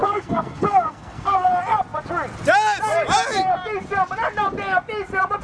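A man preaching in loud, shouted phrases through a handheld megaphone.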